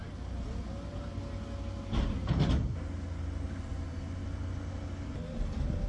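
JCB backhoe loader's diesel engine running with a steady low rumble. About two seconds in there is a loud clattering burst lasting under a second.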